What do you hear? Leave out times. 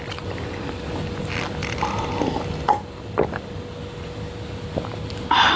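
Close-miked eating and drinking sounds: soft chewing and wet mouth clicks, swallows of a drink, and a few sharp knocks.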